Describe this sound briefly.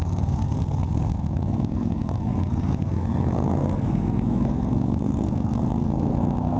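Motorcycle engine running under way, close up. Its pitch climbs and drops several times as the bike is worked through the gears.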